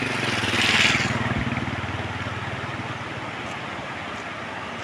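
A vehicle engine running with a low hum, and a brief rushing swell about a second in. The hum fades after about three seconds, leaving a steady rush of noise.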